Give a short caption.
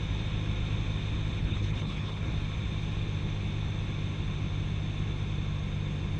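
Cessna 172SP Skyhawk's four-cylinder Lycoming engine and propeller droning steadily in cruise-power flight, heard inside the cabin.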